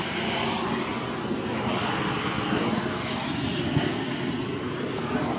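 Gas-fired roofing torch, fed by a hose from an LPG cylinder, burning with a steady rushing noise, as used to heat-weld bitumen roofing membrane.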